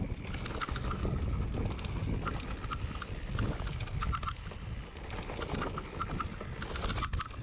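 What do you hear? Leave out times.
Wind buffeting the microphone of a camera on a mountain bike as it rides down a rough dirt track, with a steady tyre rumble and frequent rattling clicks and knocks from the bike over ruts and stones.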